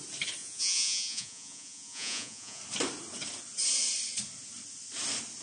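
LITAI TTF-520A thermoforming machine cycling about every three seconds: a clunk, then a loud burst of compressed-air hiss, with a shorter, weaker puff of air between the cycles.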